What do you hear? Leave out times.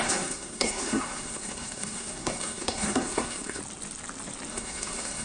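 Sauce simmering and sizzling faintly in an aluminium wok, with a spatula scraping and tapping against the pan now and then.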